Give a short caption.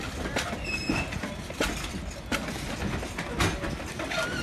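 Vintage passenger coaches rolling slowly past on steel wheels.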